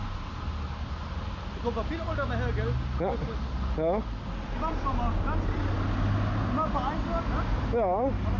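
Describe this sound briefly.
Road traffic passing a parked car.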